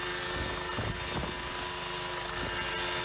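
Homebuilt coaxial helicopter running with both rotors turning: a steady engine drone with the blades' whoosh, broken by uneven low rushes.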